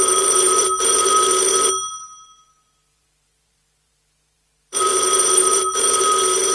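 Telephone bell ringing twice, about five seconds apart. Each ring lasts about two seconds with a brief break in the middle, and the bell rings on for a moment after it stops.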